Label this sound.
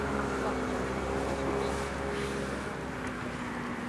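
engine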